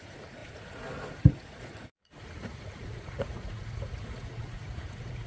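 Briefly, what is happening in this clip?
Hammering.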